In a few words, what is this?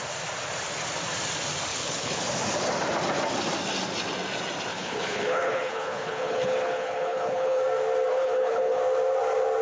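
steam locomotive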